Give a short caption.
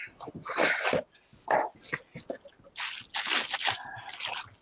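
A cardboard box being slid open and a tool pulled from its plastic bag and unwrapped: irregular crinkling of plastic and scraping of cardboard.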